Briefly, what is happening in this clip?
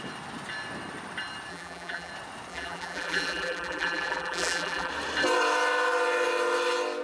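Canadian National diesel freight locomotives approaching with the horn sounding for a grade crossing: short blasts early on.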